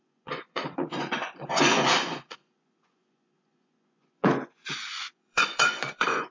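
Kitchenware clattering and scraping for a couple of seconds. After a pause come a few sharp clinks with a brief ring, as a white ceramic plate is set down on the countertop.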